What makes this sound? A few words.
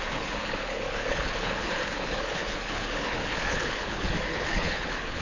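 ute engine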